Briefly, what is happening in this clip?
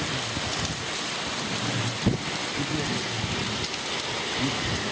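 A hailstorm with rain pelting down on tiled floors and walls.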